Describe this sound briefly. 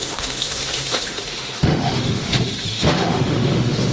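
Tub-style poultry plucker being test-run: water sprays and splashes into its stainless-steel drum.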